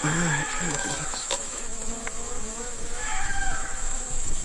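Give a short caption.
Honeybees buzzing around an open hive box, over a steady high-pitched insect drone.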